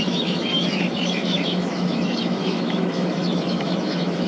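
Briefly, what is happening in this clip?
Outdoor ambience: small birds chirping in short, scattered bursts over a steady background hiss and a low steady hum.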